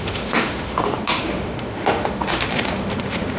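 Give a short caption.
Kitchen handling sounds: seasoning containers being picked up and set down, and a plastic bag rustling as a spoon goes into it, in irregular clicks, knocks and rustles.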